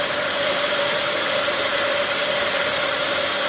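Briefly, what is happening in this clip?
Electric water pump of a DIY microbubble generator running steadily, a constant hum with a hiss of water and air forced through the venturi nozzle to make microbubbles.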